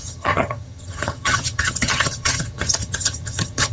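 A tarot deck being shuffled by hand: a string of quick, irregular soft clicks and slaps as the cards fall between the hands.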